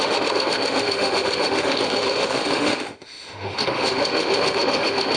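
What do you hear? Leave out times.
Old Singer sewing machine running at speed, stitching free-motion through paper.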